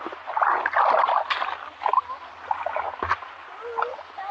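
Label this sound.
water splashing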